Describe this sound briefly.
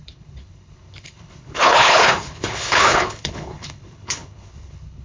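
Hands turning a Zebra MyTee Grip mechanical pencil after its grip ring has been slid into place: faint, scattered small clicks and rubs of plastic.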